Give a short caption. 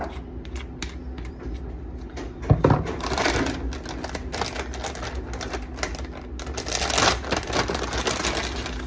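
A plastic bag of shredded cheese crinkling as it is opened and handled, with scattered small clicks and taps.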